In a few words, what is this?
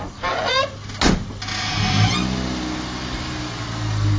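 pickup truck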